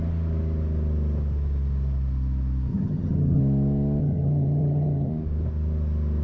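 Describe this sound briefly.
BMW E30 320i's 2.0-litre M20 straight-six exhaust note through a Scorpion half-system, picked up at the rear bumper. It is under way and the revs climb and fall repeatedly.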